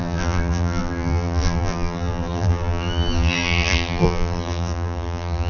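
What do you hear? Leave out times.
Outdoor ambience of birds calling now and then, short chirps scattered throughout.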